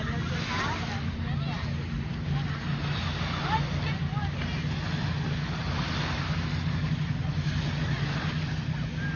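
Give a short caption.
Steady low drone of a distant motor, with small lake waves washing on the shore and faint voices in the background.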